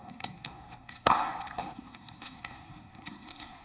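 Light clicks and taps of small metal SMA connectors and a thin coaxial cable being handled and screwed together, with one louder knock about a second in.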